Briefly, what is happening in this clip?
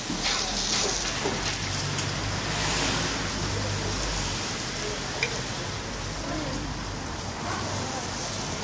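Hotteok frying in oil on a griddle, a steady sizzle, with a few light clicks.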